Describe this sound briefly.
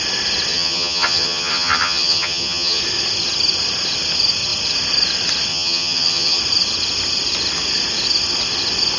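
Crickets and other insects chirping in a steady, high, pulsing chorus, with a few faint clicks now and then.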